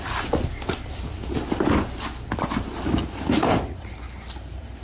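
Scattered knocks, taps and crinkles of a package being handled and opened, the loudest cluster about three and a half seconds in.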